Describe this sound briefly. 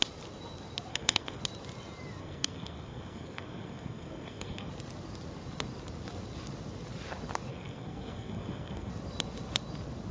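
Brushwood fire of dry twigs burning.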